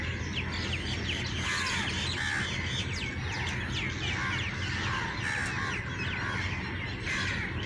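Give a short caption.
Many birds calling faintly and continuously, short harsh calls overlapping one another, over a steady low hum.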